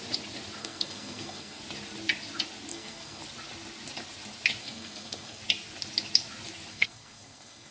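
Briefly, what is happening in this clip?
Beef meatballs deep-frying in hot oil in a wok, the oil crackling and popping steadily.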